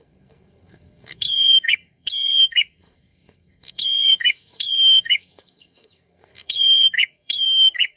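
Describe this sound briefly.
Caged prenjak, a small grey warbler with a rufous cap, singing loud, sharp high chirps in short phrases of two or three notes, each note dropping quickly in pitch.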